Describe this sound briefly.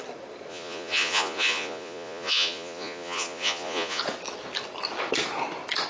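Close-up chewing: a man eating a tteokbokki meal near the microphone, with sharp crunches and mouth clicks at irregular intervals.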